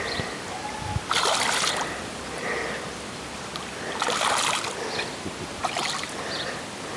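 Hooked fish thrashing and splashing at the surface as it is played on a rod close to the bank, with two bursts of splashing about one and four seconds in.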